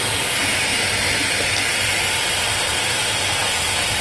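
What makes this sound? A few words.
background hiss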